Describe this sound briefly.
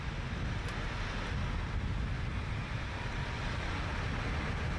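Steady rumble of city street traffic mixed with wind noise on the microphone.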